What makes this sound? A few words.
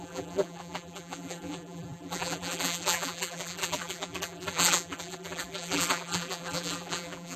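plastic bag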